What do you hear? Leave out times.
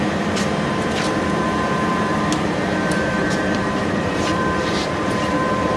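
Steady machine hum with a few fixed tones, broken by a handful of light clicks and knocks as the alloy wheel is handled on the tyre changer's turntable.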